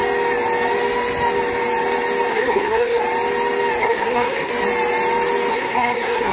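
KitchenAid stand mixer running steadily with its dough hook, kneading stiff pasta dough: a continuous motor hum whose pitch wavers slightly now and then.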